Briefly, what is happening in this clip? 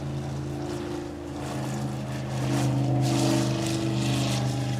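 Speedboat engines running hard as the boats cross rough inlet waves, with the rushing splash of hull and spray.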